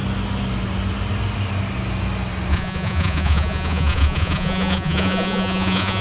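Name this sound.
truck engine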